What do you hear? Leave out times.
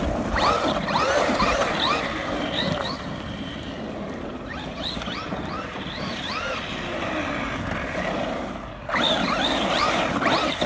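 Traxxas Rustler 4x4 VXL radio-controlled truck's brushless electric motor whining, rising and falling again and again with the throttle, over the hiss of its tyres spinning and sliding on snow and ice.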